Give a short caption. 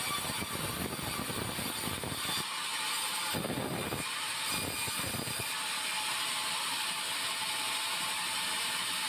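Band sawmill running, its band blade sawing through a white meranti beam: a steady, loud hiss and whine of the blade.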